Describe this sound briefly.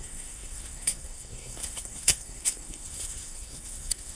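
Weeds and grass being pulled up by hand.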